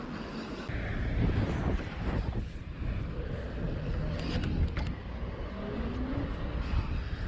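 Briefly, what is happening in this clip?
A Canyon Torque full-suspension mountain bike being ridden on pavement.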